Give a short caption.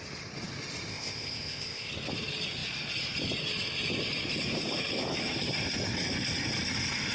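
Walk-behind chain trencher running, its engine going steadily while the digging chain churns through gravel and soil.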